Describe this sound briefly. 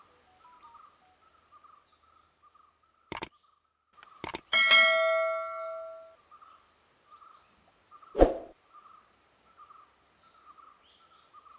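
Forest insects chirping in a steady, pulsing chorus.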